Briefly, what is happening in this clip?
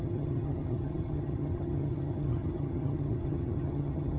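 Steady jet engine and airflow noise inside an airliner's passenger cabin during the climb after takeoff: a deep, even rumble with a few faint steady hum tones over it.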